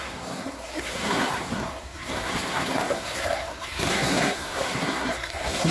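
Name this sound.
lake waves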